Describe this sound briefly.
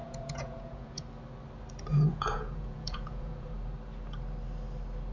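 Scattered computer mouse clicks and keyboard key presses, a dozen or so short clicks at irregular spacing.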